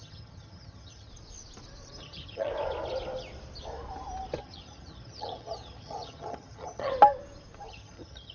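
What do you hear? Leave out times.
Outdoor rural ambience.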